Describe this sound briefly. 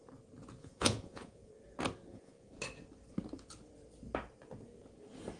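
Scissors cutting the seal on a cardboard tablet box, with the blades and box clicking and knocking against a glass tabletop.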